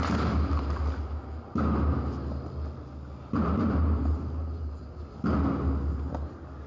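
A big drum struck three times, about two seconds apart, each beat booming and then fading, keeping time for a group drill. Near the end a held high tone starts.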